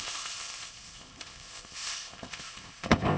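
Dry hay rustling and crackling as it is pulled and pushed by hand in a plastic milk crate, with scattered small snaps and one louder thump about three seconds in.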